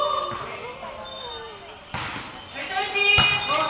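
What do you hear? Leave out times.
Volleyball being struck during a rally.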